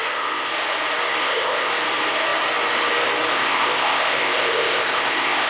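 Valve seat machine running steadily, its spindle turning a three-angle seat cutter into the valve seat of a cast-iron Ford 460 cylinder head: an even mechanical whir with a steady hum tone.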